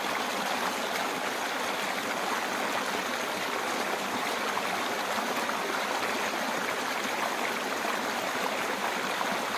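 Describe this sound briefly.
Shallow river water rippling steadily over a stony bed: an even, unbroken rush.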